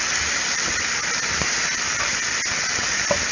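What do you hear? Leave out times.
Chopped onion, tomato and green chilies sizzling steadily in hot oil in a frying pan, with light crackling as a wooden spatula stirs them.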